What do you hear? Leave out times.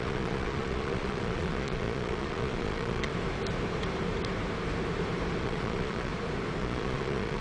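Steady low machinery drone inside a ship's wheelhouse, the vessel's engine and ventilation running at a constant pitch, with a few faint clicks.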